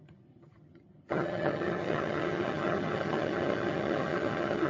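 Small electric motor of a toy egg-decorating spinner switching on about a second in and running steadily as it turns an egg.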